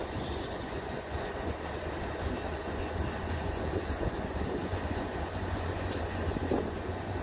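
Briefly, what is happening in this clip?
Tipper truck's diesel engine running while its hydraulic ram raises the loaded dump body to tip soil.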